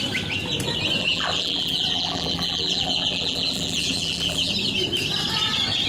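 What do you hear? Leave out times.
Chickens clucking off and on while they feed, over a steady high-pitched chatter.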